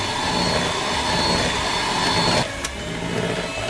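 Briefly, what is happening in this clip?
Philips electric hand mixer running steadily, its beaters whisking eggs and sugar in a plastic bowl until pale and fluffy, with light clicks of the beaters against the bowl.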